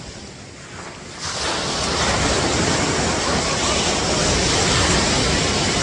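Ocean surf washing onto the beach, with wind on the microphone. The rushing noise gets suddenly much louder about one and a half seconds in and stays loud.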